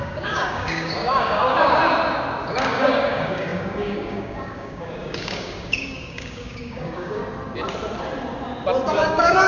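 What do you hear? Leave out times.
Volleyball rallies: a dozen or so sharp slaps of the ball being hit by hands and arms and landing on the court, irregularly spaced and echoing in a large indoor hall. Players' voices call out between the hits.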